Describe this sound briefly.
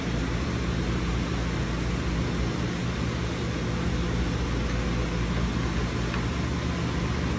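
A steady hiss with a low, even hum under it, unchanging and with no distinct clicks or knocks, like a fan or air conditioner running in the room.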